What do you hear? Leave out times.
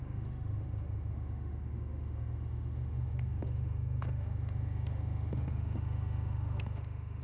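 Turbocharged 2.0-litre four-cylinder engine of a 2017 Chevrolet Camaro idling steadily through a 3-inch Borla cat-back exhaust, with scattered footsteps on concrete.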